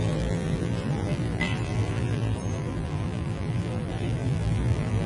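Motorbike traffic running close by, heard from a moving bicycle, with a steady low rumble of wind and road noise on the handlebar microphone. A brief click about one and a half seconds in.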